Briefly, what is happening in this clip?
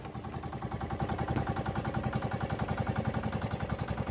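Small fishing-boat engine running with a fast, even putter, growing louder and softer a few times.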